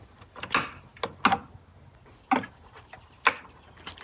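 Flat-blade screwdriver tapping and prying at a small plastic access cover on a minivan's painted metal rear pillar: about six sharp, irregular clicks and knocks.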